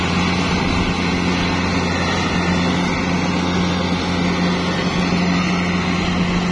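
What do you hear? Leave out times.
Kubota DC70 Plus rice combine harvester's diesel engine running steadily under harvesting load, an even low drone with no change in speed.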